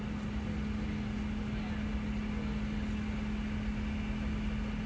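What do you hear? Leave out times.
Cabin noise inside a Boeing 717-200 taxiing: the steady rush of its rear-mounted Rolls-Royce BR715 turbofans and the cabin air.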